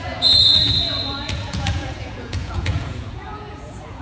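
Referee's whistle, one steady high blast of a little over a second, the signal for the serve, then a volleyball bounced on the wooden gym floor about four times as the server readies. Voices chatter in the echoing gym.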